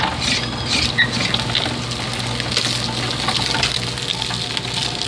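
Homemade electric sugarcane mill crushing a cane stalk between its ribbed steel rollers: a steady crackling and snapping of the crushed cane over a low motor hum, with the juice gushing into a bowl.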